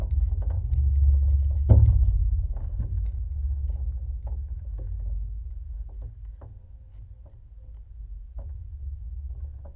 contact mic recording of an old tv antenna on top of a bunker
8 April 2011, ~16:00